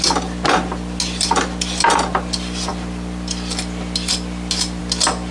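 Hand-held carrot peeler scraping the hard skin off a raw butternut squash in short, irregular strokes, about two or three a second, with a brief lull around two and a half seconds in.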